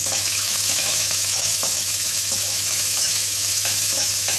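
Chopped onion sizzling in hot oil in a stainless steel kadai, with a steel spatula scraping and clinking irregularly against the pan as it is stirred.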